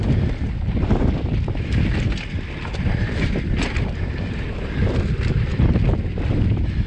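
Wind buffeting the microphone while a mountain bike rolls down a dirt singletrack: steady tyre and trail rumble, with frequent short clicks and rattles from the bike over rough ground.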